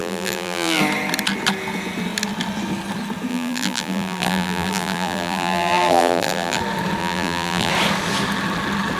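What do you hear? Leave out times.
Motor vehicles passing on a road, among them a motorcycle, their engine pitch falling as each goes by.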